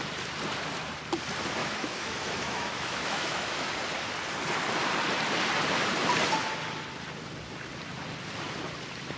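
Small sea waves washing on a sandy shore: a steady hiss of surf that swells about halfway through and eases off near the end. A light click sounds about a second in.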